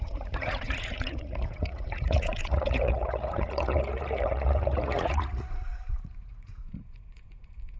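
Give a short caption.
Underwater rushing and bubbling water noise heard through a submerged camera during a freedive.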